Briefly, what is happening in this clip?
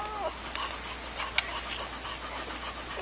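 Newborn golden retriever puppies squealing.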